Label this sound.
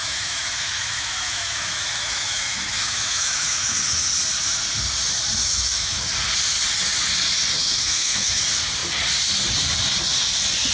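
steam locomotive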